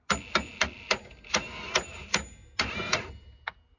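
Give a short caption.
Hammer blows on a steel suspension bolt, driving it out of the rear knuckle of a 1991 Ford Probe.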